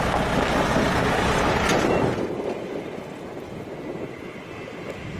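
Concrete mixer truck running, a steady noisy rumble that drops in level about two seconds in and rises again near the end.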